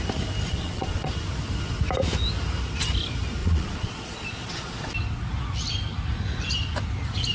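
Birds chirping now and then over a low steady background rumble, the short calls repeating through the second half. A few sharp clicks or knocks stand out, the loudest about two seconds in.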